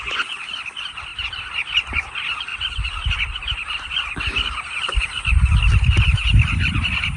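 A breeding colony of carmine bee-eaters calling, a dense, continuous chorus of many short overlapping calls. About five seconds in, wind buffets the microphone with a low rumble for a second or so.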